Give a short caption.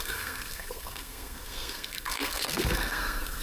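Water splashing and sloshing as a hooked bonito thrashes at the surface beside a kayak.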